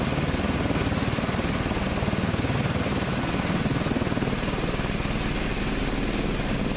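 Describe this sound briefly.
Helicopter running at close range on the ground, its rotor turning: a loud, steady rotor and engine noise with a thin high whine.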